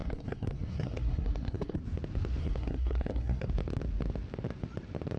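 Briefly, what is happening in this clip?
Fireworks display: aerial shells bursting in a rapid, continuous string of sharp bangs over a low rumble.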